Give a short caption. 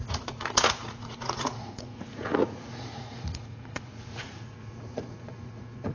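Cordless screwdriver backing out the screws of a car's plastic fender liner in short runs, with clicks and clatter of the fasteners and plastic liner being handled.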